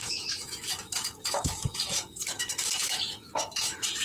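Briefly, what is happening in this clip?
Scattered small metal clinks and light taps from hands working a steel gate's bottom bracket and a small metal fitting.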